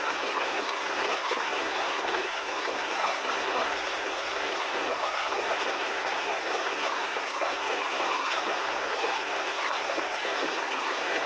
Diktarai, Lithuania, river Laimutis
Ambisonic recording at river Laimutis, near Buivydai mound
Utenos apskritis, Lietuva, 1 May 2022, 16:00